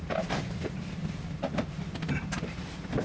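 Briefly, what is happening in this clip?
Bedding rustling and soft knocks as someone gets out of bed.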